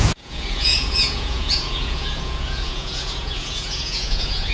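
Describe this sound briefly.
Parrots calling.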